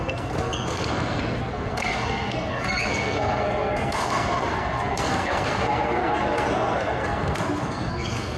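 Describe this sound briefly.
Badminton rackets striking a shuttlecock during a doubles rally: sharp hits at irregular intervals, over voices echoing in a large sports hall.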